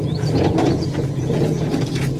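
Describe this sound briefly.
A small boat motor running with a steady low hum as the aluminum boat moves through shallow water, with a couple of short knocks on the hull.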